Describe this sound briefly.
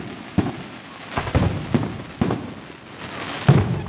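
Aerial fireworks display.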